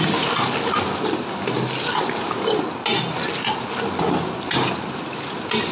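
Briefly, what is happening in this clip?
A wooden spatula stirring mutton and chopped spinach in a pressure cooker pot, scraping and knocking against the metal at irregular intervals, over a steady sizzle of the meat and greens frying in oil.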